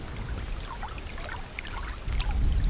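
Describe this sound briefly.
Small waves lapping at the edge of a loch, with light splashes and trickles against the shore and stones.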